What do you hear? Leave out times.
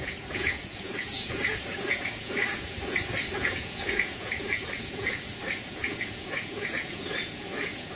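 A steady, high-pitched insect chorus.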